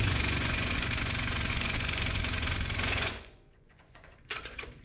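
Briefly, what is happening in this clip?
Impact wrench tightening the transfer case's rear output flange nut: a few short spins.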